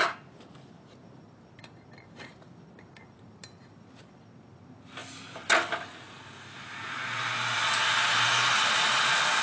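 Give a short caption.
A few sharp metal clinks as a hot aluminum ingot is handled and set down in a metal pan.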